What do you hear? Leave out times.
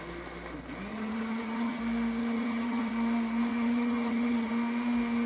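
Electric countertop blender switched on, blending juice with whole strawberries.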